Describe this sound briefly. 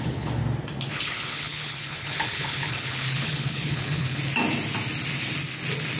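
Hot-oil tadka of curry leaves and red chilli powder sizzling in a small aluminium pan.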